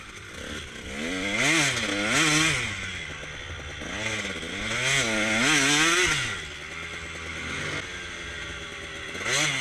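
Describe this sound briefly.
KTM two-stroke dirt bike engine revving up and down again and again as the throttle is opened and closed.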